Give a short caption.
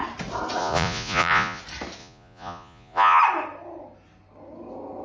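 A small dog barking in three loud outbursts.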